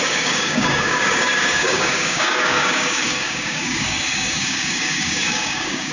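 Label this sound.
press brake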